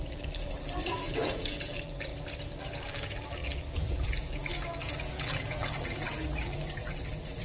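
A thin stream of water from a plastic tube trickles and splashes into a plastic jar as it fills, with scattered drips.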